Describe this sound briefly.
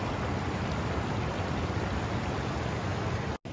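Salmon Trout River rushing over rocks and log debris below a dam, a steady hiss of water.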